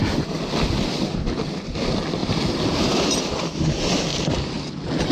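Plastic bag rustling and crinkling as gloved hands handle it, with wind buffeting the microphone. A sharper click about four and a half seconds in.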